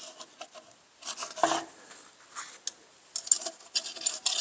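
Metal scraping and light clicking of a thin magnetic pickup rod being worked around inside an open engine block's crankcase, coming in several short bouts.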